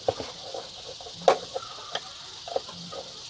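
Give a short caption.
A screwdriver and wires being worked at the screw terminals of a solar charge controller.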